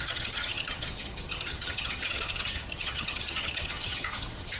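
Typing on a computer keyboard: a busy patter of key clicks. Near the end, a brief steady high-pitched call from a bird in the background.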